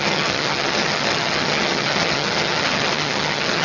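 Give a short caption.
Foaming white water rushing steadily over rocks in a small cascade: a loud, even rush with no breaks or changes.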